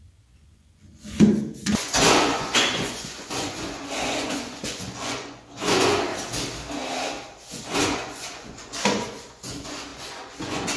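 Scraping and rubbing of a steel pellet stove being pushed back across a tile floor, its vent pipe sliding into the wall thimble. It starts with a sharp knock about a second in, then goes on as scraping that swells and fades.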